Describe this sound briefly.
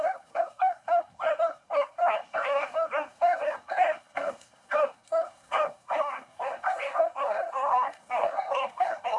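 Several beagles baying in rapid, overlapping barks without a break, hounds giving tongue as they run a rabbit track.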